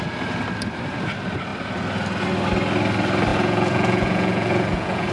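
Golf cart driving along, its motor running steadily.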